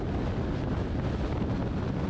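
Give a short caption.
Steady wind rush on the microphone over road and engine noise from a car being driven.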